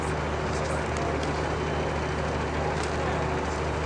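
Heavy machinery engine running with a steady low drone.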